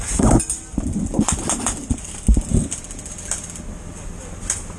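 Airsoft fire: scattered sharp snaps of shots and BB hits, with a quick run of three about one and a half seconds in and single ones later. There is a louder, fuller knock near the start.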